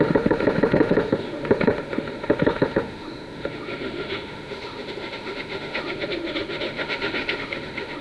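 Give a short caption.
Paintbrush dabbing on a stretched canvas.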